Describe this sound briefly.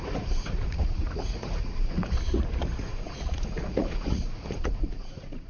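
Harbour water lapping and slapping against moored small boats and the concrete quay, with many small irregular knocks over a low wind rumble.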